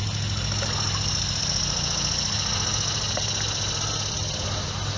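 Steady outdoor background at the water's edge: a constant low hum with a thin, steady high-pitched buzz above it, and a couple of faint ticks.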